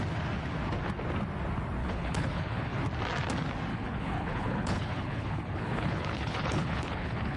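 A steady low rumble with sharp crackles scattered through it, about one every second.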